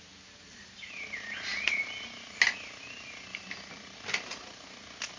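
Felt-tip pens being handled on a tabletop: a few sharp clicks, the loudest about two and a half seconds in, with faint squeaky chirping tones in the first half.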